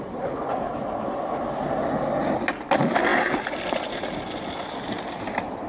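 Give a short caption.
Skateboard wheels rolling on asphalt.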